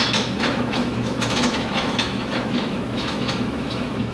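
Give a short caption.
Hand Allen screwdriver turning short steel screws and flat washers into a metal motor bracket: metal scraping and clicking.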